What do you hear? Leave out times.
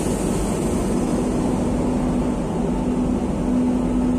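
Madrid Metro train pulling out of an underground station.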